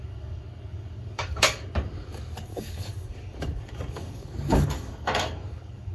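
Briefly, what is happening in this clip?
Several sharp knocks and rubs from the plastic housing of a Lasko Ultra Force box fan being gripped and turned around by hand, over a steady low hum.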